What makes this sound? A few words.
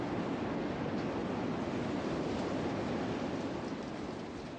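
ambient noise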